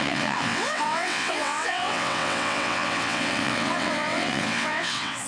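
Electric motor of a NutriBullet Veggie Bullet slicer running steadily while it slices pepperoni, with voices faintly under it. The motor stops about five and a half seconds in.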